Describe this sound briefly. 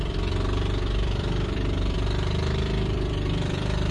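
Outrigger fishing boat's engine running steadily and loudly, an even, unchanging mechanical drone.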